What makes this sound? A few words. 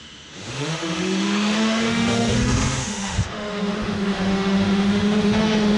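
drone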